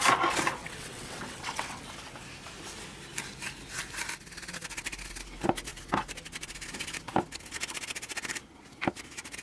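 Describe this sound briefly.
A motorcycle front brake caliper being cleaned in a plastic parts tray during a brake overhaul.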